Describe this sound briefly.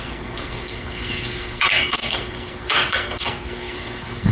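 Metal hand tools clinking against bolts and the steel engine guard as its bolts are tightened by hand: scattered sharp metallic clinks, several in quick pairs.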